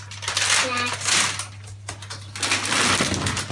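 Plastic-wrapped snack packages rustling and being handled and set down, in irregular bursts with a sharp knock about a second in.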